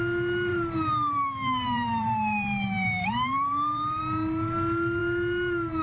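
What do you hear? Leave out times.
Emergency-vehicle siren in wail mode with a Whelen Howler adding its deep low tone beneath the ordinary siren tone.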